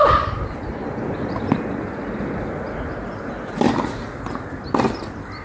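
Tennis rackets striking the ball during a doubles rally: two sharp pops a little over a second apart, about four and five seconds in, with a fainter tick before them.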